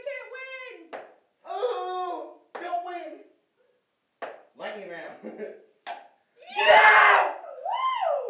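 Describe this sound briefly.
Two people's voices in short, unclear bursts of talk and exclamation.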